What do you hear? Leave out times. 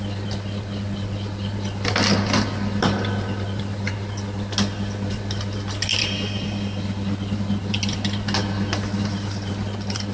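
A few scattered sharp clicks and small handling knocks of a plastic wall power socket being handled and its terminal screws driven with a screwdriver, over a steady low hum.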